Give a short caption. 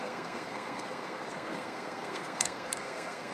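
GM truck (GMT-800) rotary blower-speed switch, freshly greased, being clicked by hand through its detent positions to check its action.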